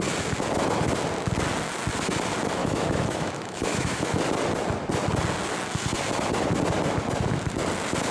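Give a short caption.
Aerial fireworks bursting overhead.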